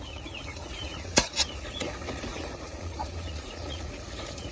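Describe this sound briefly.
Muscovy duck offal simmering in broth in a wok: a steady low bubbling and sizzle with fine crackles.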